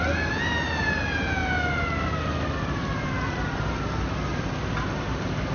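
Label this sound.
siren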